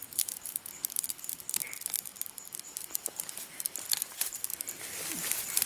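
Wood campfire of sticks and dry twigs crackling, an irregular run of small sharp snaps and pops over a faint hiss.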